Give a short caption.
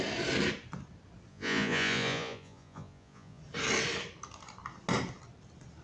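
Rotary cutter blade rolling through layers of cotton patchwork on a cutting mat in several short strokes, two longer ones early on, with clicks and knocks from the acrylic ruler and the cutter being handled between cuts.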